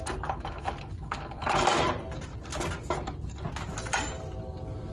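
Steel transmission parts (planetary gears and thrust washers) clinking and clanking as they are handled and set down. There is a louder clank about two seconds in, and a sharp metallic clink that rings on briefly about four seconds in.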